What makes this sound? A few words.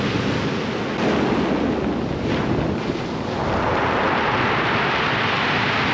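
surf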